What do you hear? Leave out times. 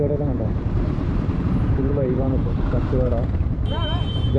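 A man talking over the steady low rumble of a motorcycle riding in traffic, with road and wind noise.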